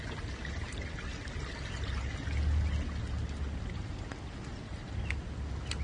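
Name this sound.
flowing water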